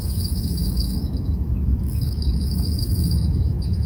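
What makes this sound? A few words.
fishing reel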